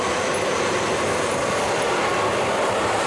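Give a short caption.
Seibu 6000-series electric commuter train passing close by: a rumble that builds and holds, wheels clicking over rail joints, and a whine that rises slowly in pitch.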